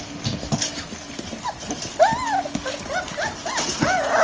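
Puppies whining and yelping: many short, high cries that rise and fall in pitch, coming thick and overlapping towards the end, with light clicks in between.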